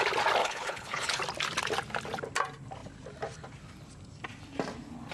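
Hands washing raw chicken in an aluminium bucket of water, sloshing and splashing for the first two and a half seconds. Then a sharp click and a few light taps as a knife cuts the chicken on a steel plate.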